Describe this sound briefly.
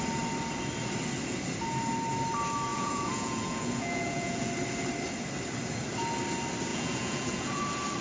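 Empty flat wagons of a freight train rolling past on the rails, a steady rumble of wheels. A simple tune of single held whistle-like notes plays over it.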